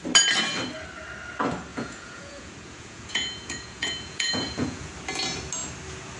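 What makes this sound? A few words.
cutting torch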